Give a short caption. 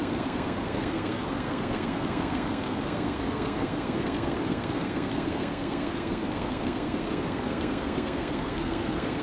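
Steady, unbroken hissing noise ambience, a rain- or storm-like rush with a deeper band at its bottom and faint scattered ticks, constant in level throughout.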